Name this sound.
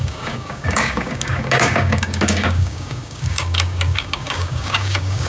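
rustling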